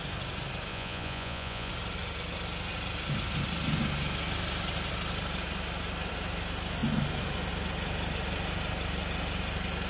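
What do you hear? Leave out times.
A vehicle engine idling steadily under a constant hiss, with a few soft low bumps.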